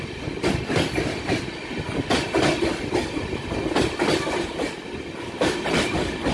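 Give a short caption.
Passenger train running on the Sakleshpur ghat line, heard from aboard: a steady rumble of wheels on the rails.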